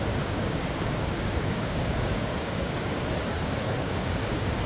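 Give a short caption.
Mountain waterfall cascading down a rocky chute between boulders, a steady, even rush of water close to the microphone.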